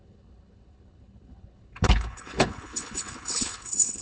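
A faint steady hum inside a car's cabin, then about two seconds in a loud burst of clatter as someone gets back into the car: a sharp knock, rustling, and keys jangling.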